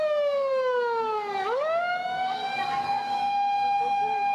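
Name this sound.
fire engine siren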